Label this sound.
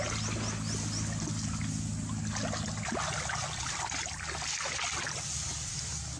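water splashing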